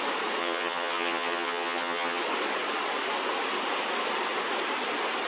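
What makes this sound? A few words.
creek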